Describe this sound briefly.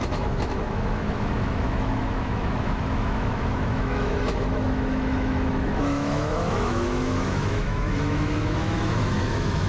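Supercharged 6.2-litre HEMI V8 of a modified six-speed manual Dodge Challenger Hellcat with catless mid-pipes, heard from inside the cabin while driving at highway speed.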